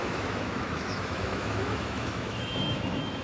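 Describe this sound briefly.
Steady outdoor street background noise with a low rumble, with a few faint high chirps.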